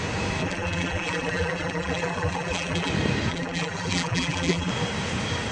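Double-stack intermodal freight train rolling past at speed: a steady roar of steel wheels on rail and well cars, with a faint high whine held over it.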